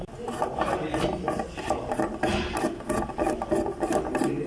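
Screwdriver turning a screw out of the sheet-metal case of a switching LED power supply: an irregular run of short metallic scrapes and clicks, several a second.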